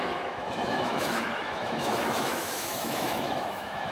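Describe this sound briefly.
Belgian SNCB electric multiple unit passing close by on the line.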